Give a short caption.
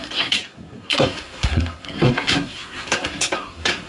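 Repeated irregular clicks, knocks and scrapes of a flat class II panel ceiling light fitting being pushed and worked onto its ceiling mounting bracket.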